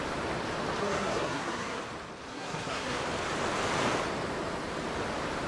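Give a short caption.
Rushing, churning water of a cruise ship's wake with wind over the sea.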